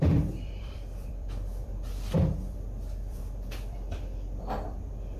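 Two heavy thumps about two seconds apart, the first the louder, then a much fainter knock near the end, over a steady low hum.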